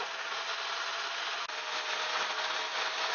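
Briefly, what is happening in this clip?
Car cabin road and engine noise played fast-forward, turned into a steady, high whirring hiss with faint held tones.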